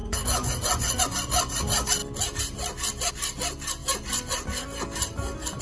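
Hacksaw cutting through a cast bronze sprue in rapid back-and-forth strokes, the steel blade rasping on the bronze. It starts about a third of a second in and stops near the end.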